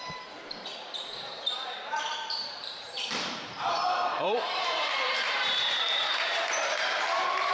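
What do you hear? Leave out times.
Indoor volleyball rally in a gymnasium.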